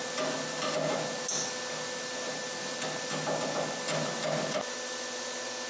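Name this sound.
MIG welder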